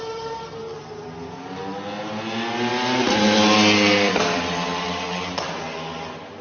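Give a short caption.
Superbike racing motorcycle passing down the main straight at speed.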